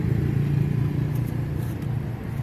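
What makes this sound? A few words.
vehicle engine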